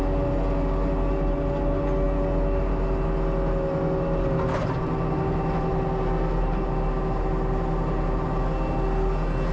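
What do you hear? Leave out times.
ASV RT120 forestry track loader with a Fecon mulching head, heard from the cab: a loud, constant diesel-and-hydraulic drone with steady whining tones.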